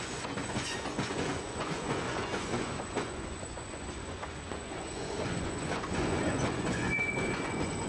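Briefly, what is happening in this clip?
Freight train of hopper cars rolling past close by.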